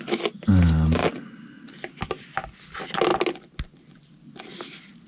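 Brittle, dried cornstarch-and-glue Starlite test pieces being handled: a scatter of small crinkling clicks and rustles, with a sharper knock about three and a half seconds in. A brief vocal sound comes about half a second in.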